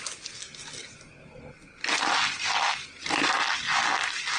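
Crumbled dry soap mixed with starch crunching as hands squeeze it. A few faint crackles are followed by a quiet second, then two loud crunching squeezes about a second apart, each trailing off in a grainy crackle.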